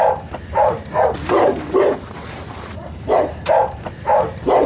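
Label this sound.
dog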